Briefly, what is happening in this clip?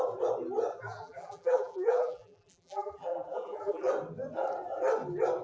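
Shelter dogs barking over and over in a kennel block, several barks close together with almost no pause.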